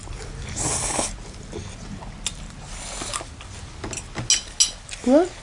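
Rice noodles slurped off a fork, two short slurps in the first second or so, followed by a few sharp clicks of eating and cutlery. A short rising voice comes near the end.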